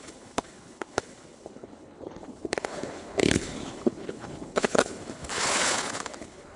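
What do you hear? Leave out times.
Consumer fireworks going off continuously: a rapid run of pops, bangs and crackles.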